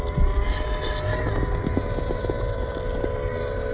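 A scale RC crawler's small electric motor and gearbox whining steadily as it climbs, the pitch shifting a little partway through, with scattered light ticks from the tyres and chassis on rock. Low wind rumble on the microphone.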